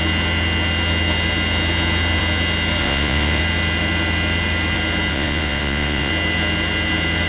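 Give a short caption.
Steady, unchanging drone of a helicopter heard from on board: a strong low hum with several steady higher tones over it.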